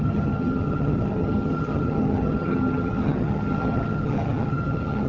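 Steady loud industrial din of a steel plant melt shop while a ladle pours molten metal, with a steady high hum and a warning-like tone that sounds on and off about once a second.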